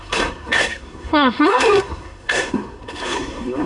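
Steel shovel blades scraping and scooping into stony soil, a few separate short scrapes, as dirt is thrown back around a well's concrete ring.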